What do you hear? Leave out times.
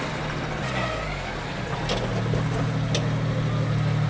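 Off-road 4x4 engines revving up and down over and over while crawling a rock trail, with indistinct voices of spotters in between.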